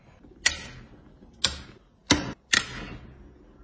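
Metal pliers clicking and snapping against a first-generation iPad's aluminium back case as leftover adhesive and parts are picked off: four sharp clicks, unevenly spaced.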